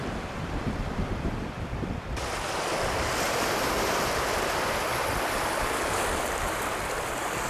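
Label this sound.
ocean waves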